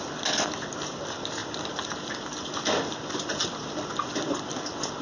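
A litter of puppies eating beef and carrots from one shared steel bowl: a steady run of wet smacking and chewing, with two sharper knocks, the louder one about three seconds in.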